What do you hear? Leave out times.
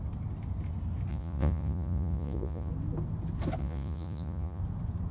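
Domestic pigeons in a loft cooing softly.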